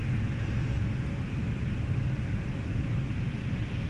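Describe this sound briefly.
Steady rushing noise of cooling fans and air conditioning in a telecom equipment room, with a low hum and a faint steady whine underneath.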